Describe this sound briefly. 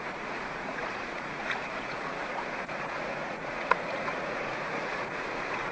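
River water rushing over rocks: a steady rush recorded through an old camcorder's microphone.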